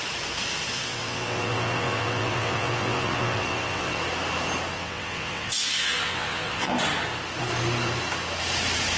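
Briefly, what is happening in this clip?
Textile yarn-winding and warping machinery running: a steady mechanical hum with a hiss of spinning yarn, changing in level from shot to shot.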